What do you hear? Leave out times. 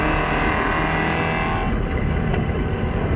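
Porsche 944 Spec race car's 2.5-litre four-cylinder engine running hard at racing speed, with several brief lifts off the throttle for braking and gear changes.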